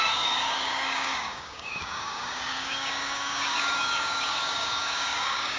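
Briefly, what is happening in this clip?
Electric heat gun running steadily, its fan blowing with a motor hum.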